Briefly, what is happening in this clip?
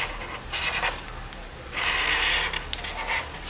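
Marker pen stroking across paper as a line is traced.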